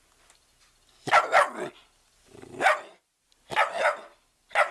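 Dog barking: six short barks, a quick pair, then single barks and another pair, spaced about a second apart.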